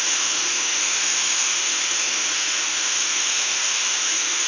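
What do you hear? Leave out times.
N-gauge model train running on plastic elevated track.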